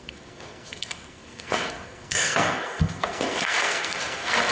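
Locking pliers (vise grips) snap shut on a fabric strap with one sharp click about halfway through, followed by rustling and light knocks as the fabric skin and strap are pulled and handled.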